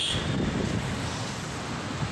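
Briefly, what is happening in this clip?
Road traffic noise: vehicles passing steadily on a busy road.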